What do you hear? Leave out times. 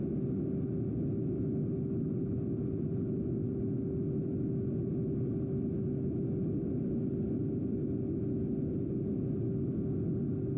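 90mm electric ducted fan of an RC A-10 jet running at steady power, heard from an onboard cockpit camera as a constant hum with one steady tone over heavy airflow rush.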